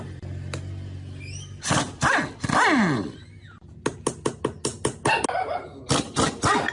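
Knocks as a mallet strikes a motorcycle engine's metal cylinder head cover, with a handheld power driver working on the cover bolts. Loud hits come about one and a half seconds in and again near the end, with a row of quick clicks between them.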